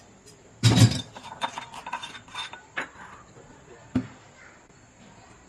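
Metal spoon scraping and clinking inside a steel mortar as ground chilli-garlic paste is scooped out. There is a heavier knock about a second in, a few light clinks after it, and a sharp tap near four and a half seconds in.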